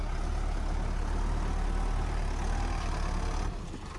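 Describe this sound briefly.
Tractor and combine harvester diesel engines running steadily with a deep drone.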